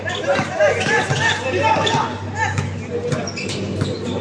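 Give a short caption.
Basketball game in play: a basketball bouncing repeatedly on the hard court amid players and spectators calling out and chattering.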